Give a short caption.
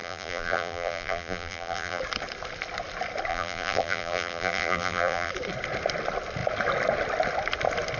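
Water moving and gurgling around an underwater camera, heard from below the surface, with scattered sharp clicks throughout.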